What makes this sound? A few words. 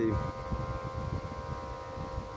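kite flute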